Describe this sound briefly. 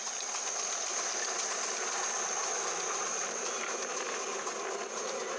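Miniature ride-on steam locomotive and its passenger cars passing close by, with hissing steam and clicking wheels on the rails.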